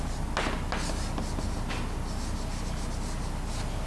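Chalk writing on a blackboard: two sharp taps of the chalk about half a second and a second in, then faint scratching strokes, over a steady low background hum.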